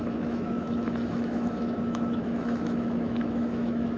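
A steady low mechanical hum over a soft, even background noise, with a few faint clicks.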